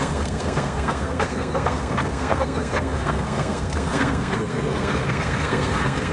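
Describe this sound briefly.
Diesel passenger train running steadily at speed, heard from an open window: the continuous noise of the wheels on the track and the engine, with a faint high whine that comes and goes a few times.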